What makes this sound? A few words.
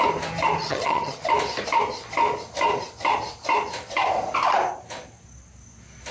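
sprayer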